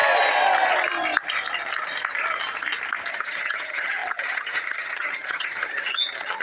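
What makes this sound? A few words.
crowd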